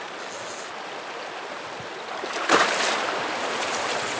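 Steady rushing of river current over a rocky riffle, with one brief louder splash-like burst a little past halfway.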